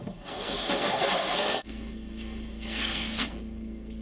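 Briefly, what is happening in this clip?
Car windscreen being washed from inside the car: wet rubbing on the glass and a loud rushing hiss.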